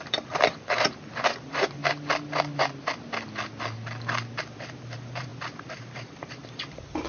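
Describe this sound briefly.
Cereal being chewed in the mouth.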